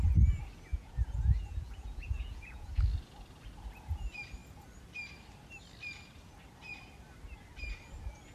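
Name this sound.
bird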